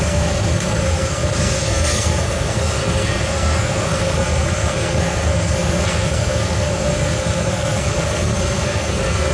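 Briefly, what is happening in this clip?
Steady low rumble with a constant hum, unchanging throughout.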